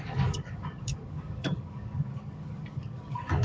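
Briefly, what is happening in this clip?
Light clicks and ticks of copper wire strands being handled and twisted by hand.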